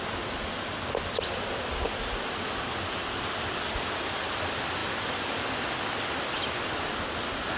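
Steady rush of a stream running over smooth rock at the lip of a waterfall, with a couple of light knocks about a second in.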